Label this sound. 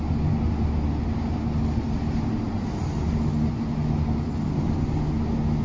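machine hum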